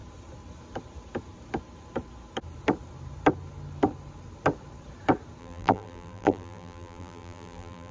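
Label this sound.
hammer drill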